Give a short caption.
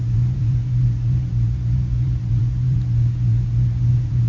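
Steady low hum with a faint hiss and no other distinct sounds.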